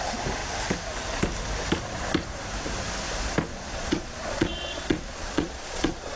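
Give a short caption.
Truck-mounted concrete pump running while ready-mix concrete pours from its hose into a column footing hole: a steady rushing noise.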